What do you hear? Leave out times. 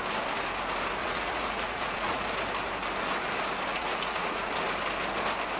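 Steady hiss of background noise.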